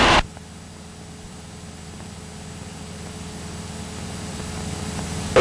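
Steady in-flight cabin noise of a Cessna 172SP's engine and propeller cuts off sharply about half a second in. A faint steady hiss with a low hum follows and slowly grows louder, until the loud cabin noise returns abruptly near the end.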